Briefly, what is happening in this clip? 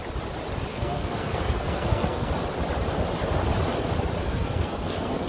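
Waves washing and breaking against the jetty rocks, with wind rumbling on the microphone.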